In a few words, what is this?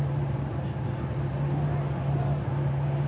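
race car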